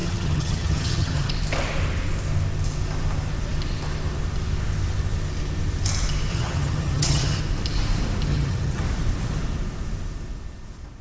Calgary old seafood market action 03
sound action in the empty cooler room at the former seafood market of Calgary
Alberta, Canada